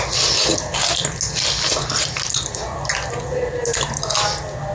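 A person chewing a mouthful of burrito wrapped in a flour tortilla, heard as a faint run of irregular small clicks and wet mouth sounds.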